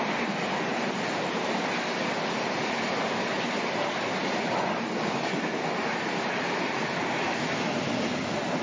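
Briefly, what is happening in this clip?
Rajdhani Express running through a station at speed.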